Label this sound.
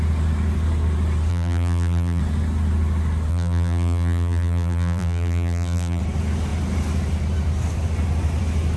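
engine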